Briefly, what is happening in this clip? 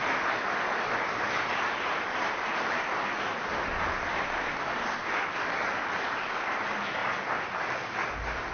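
Audience applauding.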